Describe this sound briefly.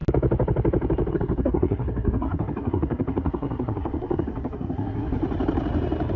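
Loud rushing noise of a wildfire, with a fast chopping that fits a firefighting helicopter over the flames.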